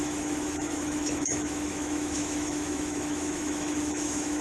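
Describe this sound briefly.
Steady mechanical hum of a running machine.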